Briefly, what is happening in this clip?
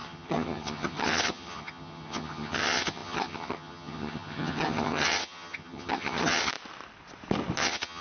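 Dominator DM-L912 Thunderstorm 16-shot fireworks cake firing: shots launch from its tubes trailing tails and burst in the air.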